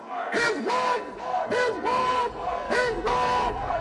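A group of men shouting together in unison, short loud shouts repeated about twice a second, each rising and falling in pitch.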